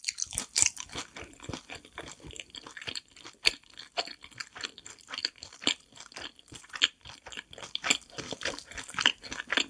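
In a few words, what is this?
chewing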